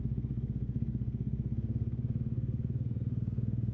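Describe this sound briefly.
Yamaha YZ250F single-cylinder four-stroke engine running on a stand, freshly rebuilt. It idles steadily.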